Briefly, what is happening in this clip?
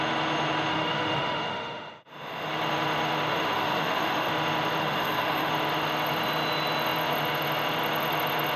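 Metal lathe running while a small metal rod is turned with a carbide insert tool: a steady machine hum with several constant whining tones.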